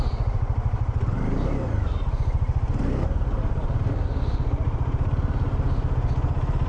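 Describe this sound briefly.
Bajaj motorcycle engine running at low speed as the bike rolls slowly.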